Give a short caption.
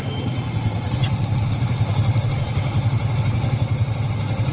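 Engines running steadily at low speed: a New Holland 1545 combine harvester's engine travelling along a road, mixed with motorcycle engines close by.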